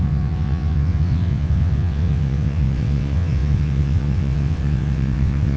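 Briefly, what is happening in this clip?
A steady low rumble of outdoor background noise.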